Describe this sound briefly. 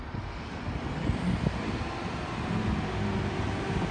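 Class 166 Turbo diesel multiple unit pulling out.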